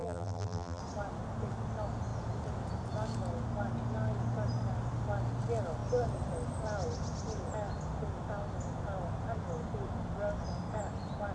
took radioscanner with myself. standing amongst the trees and listening to Vilnius airport information service.
Vilniaus apskritis, Lietuva